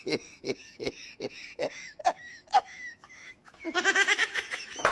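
Laughter, in a steady run of short 'ha' bursts about two or three a second, then a louder, higher-pitched stretch of laughing about four seconds in.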